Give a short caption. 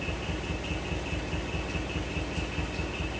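Mini dump truck's engine idling steadily, an even rapid throb with a steady high whine alongside.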